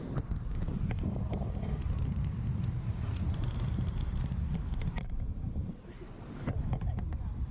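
Wind buffeting the microphone over the road noise of a car moving in traffic, easing off briefly for a moment near the end.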